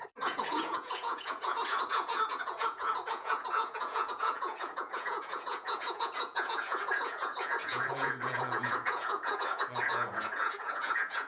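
Chukar partridges calling rapidly and without pause, a dense chatter of sharp notes. These are the agitated calls of birds squaring off to fight.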